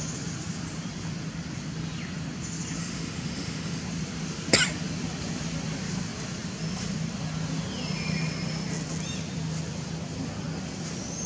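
Outdoor background noise with a steady low hum. A single sharp click comes about four and a half seconds in, and a few faint high chirps follow later.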